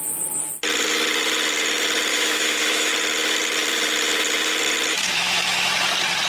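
Small electric motor of a homemade model tractor running with a steady buzzing whine. It starts suddenly about half a second in, and its pitch drops lower a little over halfway through.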